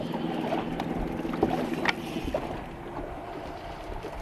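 Steady low rumble of water and light wind around a small fishing boat, with a few faint clicks.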